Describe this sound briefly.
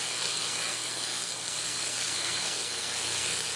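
TIG welding arc on an aluminum frame, a steady crackling hiss over a low hum.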